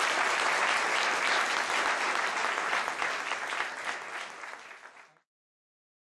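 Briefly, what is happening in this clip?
Audience applauding.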